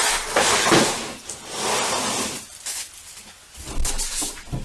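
Handling noise from a cardboard trading-card box on a table: rustling and scraping, then a few knocks about four seconds in as hands take hold of the box.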